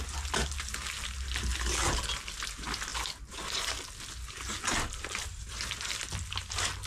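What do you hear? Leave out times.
Wet straw-and-mud plaster (kahgel) being worked by hand: irregular scraping, rustling and wet smearing sounds, over a steady low rumble.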